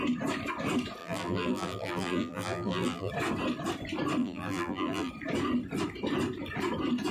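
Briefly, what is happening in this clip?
Old International 18 HP diesel engine running, with a steady, quick, rhythmic mechanical clatter.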